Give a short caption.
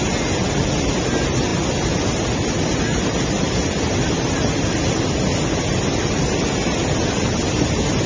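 Steady rush of river water pouring over a low concrete weir, an even noise that holds at the same level throughout.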